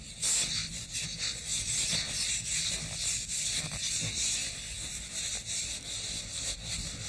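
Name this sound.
snow digging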